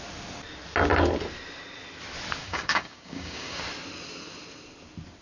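Small metal hand tools and silver stock handled on a wooden workbench: one sharp knock with a short ring about half a second in, then a few light clicks and a soft scrape.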